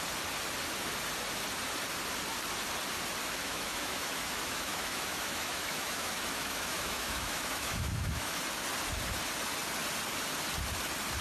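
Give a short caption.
Small waterfalls spilling over mossy rocks into a shallow pool, a steady rushing splash of water.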